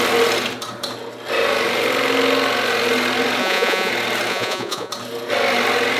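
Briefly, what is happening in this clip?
A floor drill press motor starts and runs steadily while a large 2-1/8-inch Forstner bit bores into wood. The cutting noise swells and drops in several long pushes as the bit is fed down.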